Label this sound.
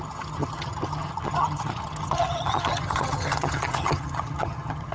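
horse hooves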